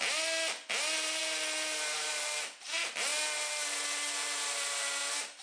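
DeWalt 18 V combi drill in hammer-action mode drilling into a masonry block with a masonry bit, the hammer mechanism rattling over the motor's whine. It runs in three goes, briefly easing off twice, and the motor pitch sags as each run takes up the load.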